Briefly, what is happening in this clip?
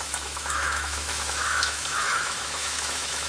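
Breadcrumb-coated banana pieces deep-frying in hot oil in a pan: a steady sizzle with scattered crackles.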